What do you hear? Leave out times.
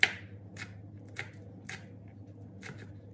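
A dimpled-blade kitchen knife chopping fresh green leaves and green chillies on a bamboo cutting board.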